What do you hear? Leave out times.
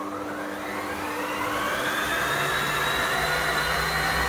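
Kitchen robot's blender motor running at medium power, churning a thick mix of frozen banana, protein powder and milk into ice cream.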